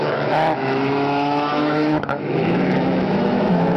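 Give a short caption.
Engines of several dirt-track race cars, VW Beetles and small sedans, running hard as they pass one after another. The engine notes overlap and rise and fall in pitch.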